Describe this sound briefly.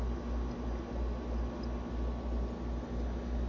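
A steady low mechanical hum with a slight regular pulse and a faint hiss, unchanging throughout.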